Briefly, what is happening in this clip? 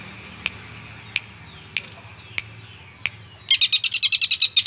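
Caged long-tailed shrike (cendet) calling.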